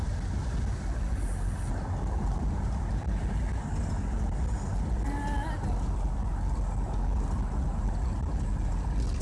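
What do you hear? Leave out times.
Steady road and wind noise inside a moving car's cabin: a low rumble with a rushing hiss, wind blowing in through an open window.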